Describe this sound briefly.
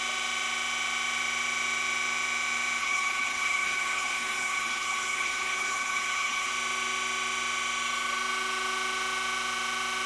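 Surface grinder's wheel grinding the outside diameter of a hardened steel drill bushing spinning on a tapered mandrel between motor-driven electric centers. It makes a steady, even sound of several held tones over a grinding hiss, taking a light finishing pass.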